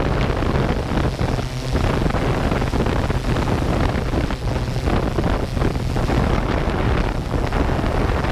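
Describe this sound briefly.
Multirotor drone's propellers and motors humming steadily at a constant pitch, picked up close on the drone's own microphone with wind buffeting it.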